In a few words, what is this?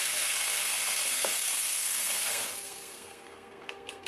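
fireworks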